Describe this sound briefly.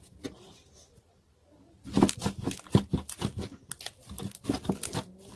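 Homemade borax slime being pressed and kneaded against a tabletop by hand.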